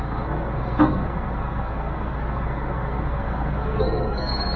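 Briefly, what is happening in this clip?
Articulated lorry's diesel engine running steadily, heard from inside the cab, with a few sharp clunks and rattles.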